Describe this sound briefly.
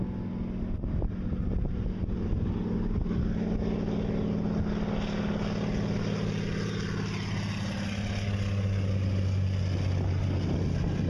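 Single-engine floatplane's piston engine and propeller running at full power as it flies past low over the lake and climbs away.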